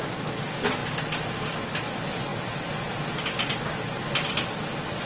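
Scattered light clicks and clacks of tools and parts as hands work in a pickup's engine bay, the sharpest about a second in, over a steady low hum.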